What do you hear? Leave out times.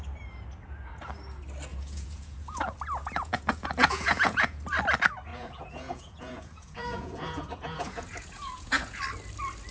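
Farmyard poultry calling.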